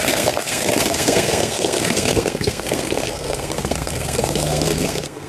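Ford Bronco crawling slowly over a rocky gravel trail: tyres crunching and popping on loose stones over a low engine hum. The sound drops off abruptly near the end.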